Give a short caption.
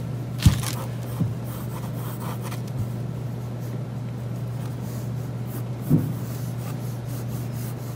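Graphite pencil sketching on drawing paper: faint, scattered scratching strokes over a steady low hum.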